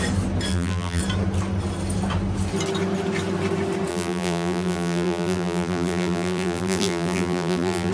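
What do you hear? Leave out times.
Eating sounds: scattered small clicks and scrapes of a fork against a rice bowl and plate, with chewing, over a steady low electrical hum.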